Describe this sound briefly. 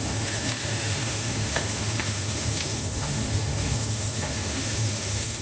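Grouper fillets searing in oil in a frying pan over a gas burner: a steady sizzle with a few small pops, and a low steady hum underneath.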